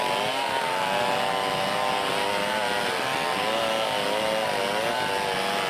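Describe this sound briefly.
Stihl 070 two-stroke chainsaw running at high revs while cutting through a large log, its pitch wavering up and down throughout as the chain loads and clears in the wood.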